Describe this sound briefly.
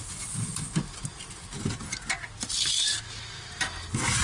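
Handling noise as circuit boards are fitted back into a voltage stabilizer's sheet-metal case.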